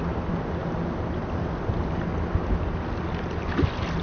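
Wind rushing over the microphone on an open boat, over a steady low hum and water noise, with a couple of soft knocks in the second half.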